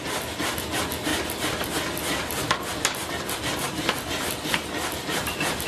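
Forging hammer blows on red-hot steel: sharp metal clanks at uneven intervals, roughly one a second, over a continuous clatter of workshop hammering.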